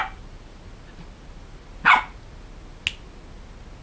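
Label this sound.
dog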